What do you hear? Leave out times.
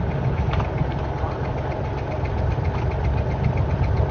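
Diesel engine of a narrow-gauge forest railway train running steadily under way, heard on board as the train rolls along the track. A few sharp clicks from the wheels on the rails break through now and then.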